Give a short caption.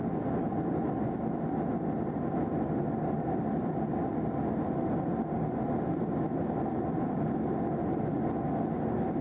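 Steady cabin drone of a Boeing 737-800 in cruise, heard inside the cabin beside the wing: the CFM56-7B turbofans and the airflow over the fuselage make an even, unchanging roar, with a few faint steady hums in it.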